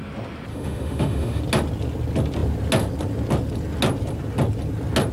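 T-6 Texan's hand-operated hydraulic pump being stroked by its handle to raise the flaps with the engine shut down. It gives a sharp click at each stroke, about two a second, the louder ones about once a second, over a steady low rumble.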